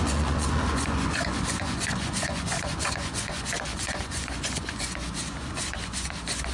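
Plastic screw-in intake air filter being turned by hand into an air compressor's cylinder head: its plastic threads and housing rub and click, a few irregular sharp clicks a second.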